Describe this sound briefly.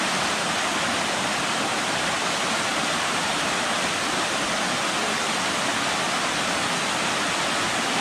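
Rushing water of a shallow cascade pouring in sheets over smooth sandstone ledges, a steady unbroken rush.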